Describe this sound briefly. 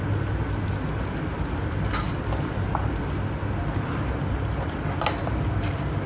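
Mutton trotters in masala simmering in oil in a pan, a steady bubbling hiss, with a few light clinks of a metal ladle against the pan.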